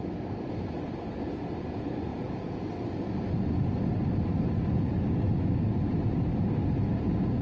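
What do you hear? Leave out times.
Steady cabin roar of an Airbus A320neo in flight, its Pratt & Whitney PW1100G geared turbofans and the airflow heard from a window seat over the wing.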